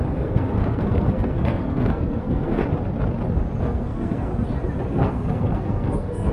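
City bus driving at speed, heard from inside: a steady rumble of engine and tyres on the road, with a few faint rattles.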